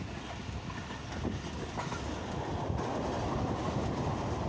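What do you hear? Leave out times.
Passenger train running over a steel truss railway bridge, heard from a carriage window: a steady rumble and clatter of wheels on rails.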